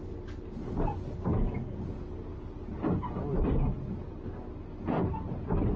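Cabin of an Iveco Urbanway 12 diesel city bus under way: a steady engine hum, broken by short knocks and rattles that come roughly in pairs every couple of seconds.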